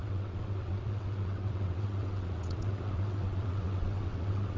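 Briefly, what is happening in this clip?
Onion and ginger-garlic paste frying in oil in a wok, a faint sizzle over a steady low hum.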